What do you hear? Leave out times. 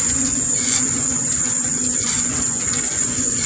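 Bicycle rolling along asphalt: a steady rush of tyre and wind noise with a few faint rattles, under a continuous high-pitched whine.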